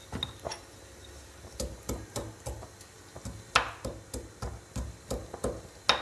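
Metal pestle pounding sliced ginger and garlic in a stone mortar: a run of short sharp knocks, about three a second.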